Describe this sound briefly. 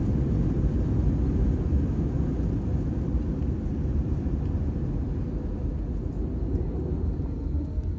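Airbus A321 cabin noise during landing rollout.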